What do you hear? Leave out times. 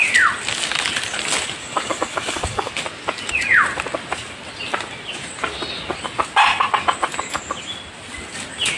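Red junglefowl roosters in dry leaf litter: short falling calls and clucks over scattered rustling and ticking in the leaves.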